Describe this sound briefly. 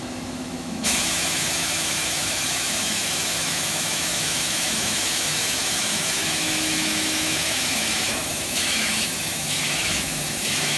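You-Ji YV-1200 vertical turning/milling center running an automatic tool change, its machine hum steady throughout.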